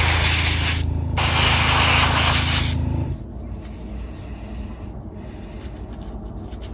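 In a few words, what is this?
airbrush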